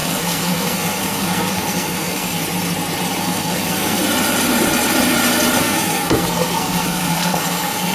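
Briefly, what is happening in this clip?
Whirlpool front-loading washing machine running an empty diagnostic test cycle: a steady hum with water running and sloshing in the drum.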